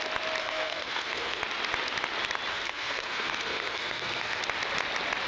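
Large arena crowd applauding steadily, a dense mass of hand claps with sharper individual claps standing out. A few brief whistle-like tones sound over it now and then.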